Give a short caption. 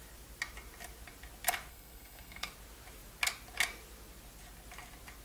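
Light clicks and taps of hard plastic as a Coleco Super Action Controller's housing and parts are handled and fitted back together.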